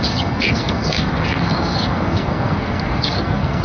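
Steady outdoor background noise with a few faint, short, high chirps or ticks scattered through it.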